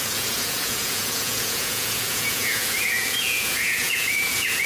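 A bird chirping repeatedly, several short quick calls in a row starting about halfway through, over a steady background hiss of outdoor ambience.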